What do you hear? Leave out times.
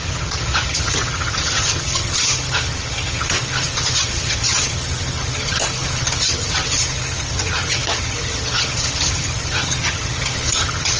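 Thin glossy playing cards being laid down one at a time onto a pile on a wooden tabletop.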